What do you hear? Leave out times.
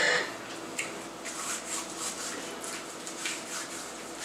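A drink set down hard on a tabletop.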